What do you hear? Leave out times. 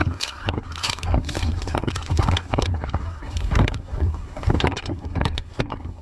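A windsurf board planing at speed over chop: water rushing and hissing under the hull, with frequent sharp splash hits as it slaps through the waves, over a heavy low rumble of wind buffeting the microphone.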